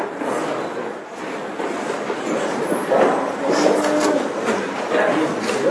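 Indistinct chatter of several people in a crowded room, over a steady background hiss, with no single clear voice.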